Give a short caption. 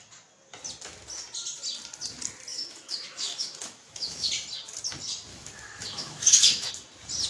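Babblers and house sparrows calling while feeding: harsh chirps that start faint.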